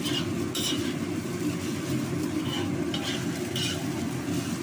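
Metal spatula stirring and scraping fried rice around a hot wok, with a few short scrapes of metal on the pan over a steady low hum and light sizzling.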